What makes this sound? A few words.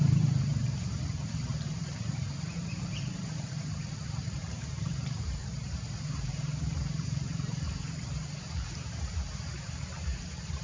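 vehicle engine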